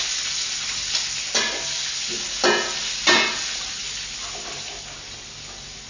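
Food frying in hot oil: a loud sizzle, just after the food has gone into the pan, that slowly dies down, with a few short knocks of a utensil in the pan in the first half.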